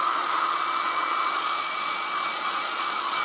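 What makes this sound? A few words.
hairdryer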